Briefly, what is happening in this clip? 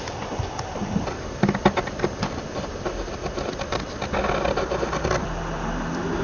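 Pencil scratching and tapping on paper in close-up: irregular small clicks and strokes.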